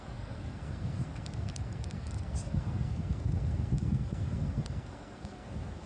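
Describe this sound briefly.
Low rumble of a vehicle with wind buffeting the microphone.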